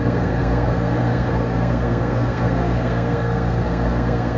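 Steady low electric hum with an even hiss: background room noise with no other event.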